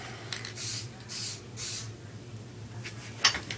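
Aerosol spray paint can giving three short bursts of hiss about half a second apart, followed near the end by a single sharp click.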